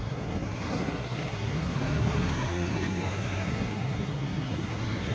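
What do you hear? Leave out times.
City street traffic noise.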